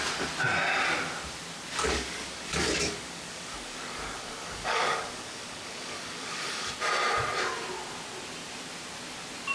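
A man's breathy huffs and sighs, about five spread over several seconds, with a sharp click about two seconds in, in a small tiled room.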